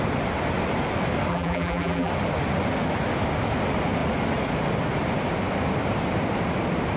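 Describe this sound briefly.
Steady rushing of fast, muddy whitewater as a river in spate pours over rocks.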